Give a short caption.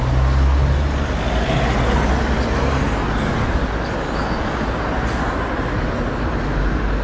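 Road traffic.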